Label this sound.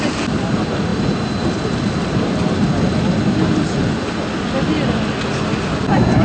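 airliner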